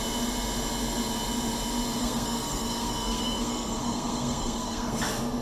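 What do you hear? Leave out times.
CNC machine tool running an automated machining cycle on a turbine blade.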